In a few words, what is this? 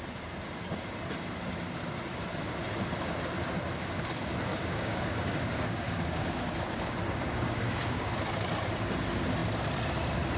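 diesel locomotive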